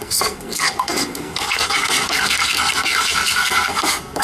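Metal spoon beating raw eggs seasoned with salt and black pepper in a ceramic bowl: a quick, uneven run of clicks and scrapes against the bowl.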